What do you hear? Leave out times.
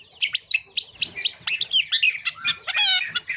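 Long-tailed shrike singing a fast, unbroken stream of varied chirps, trills and short whistles, packed with mimicked calls such as tree-sparrow chatter.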